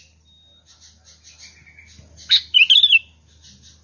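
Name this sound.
bulbul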